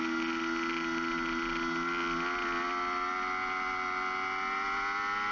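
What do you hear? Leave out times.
2005 Yamaha R6's inline-four engine at high revs under hard acceleration, over wind rush.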